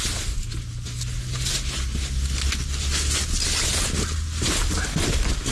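Rustling and knocking as camping gear is handled inside a tent: a folding foam sleeping pad shifted about. Scattered sharp clicks sit over a low steady rumble, with heavier thumps near the end.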